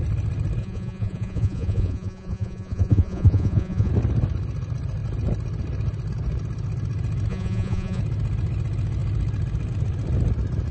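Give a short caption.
Piston engine of a 1929 Travel Air biplane running steadily with a low drone, swelling slightly now and then.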